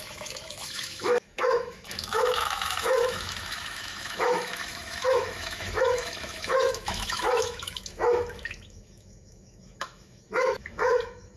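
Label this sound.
dog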